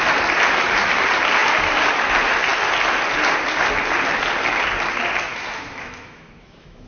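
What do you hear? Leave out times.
Audience applauding.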